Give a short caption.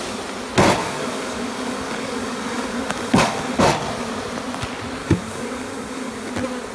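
A honeybee swarm buzzing steadily, a dense hum of many bees.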